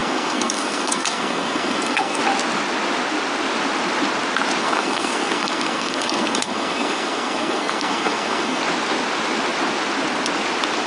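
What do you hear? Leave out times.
Steady rushing background hiss, with scattered sharp clicks and snaps as kindling in a steel fire pit is lit with a long-nosed lighter.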